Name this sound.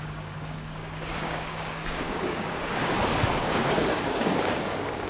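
ocean waves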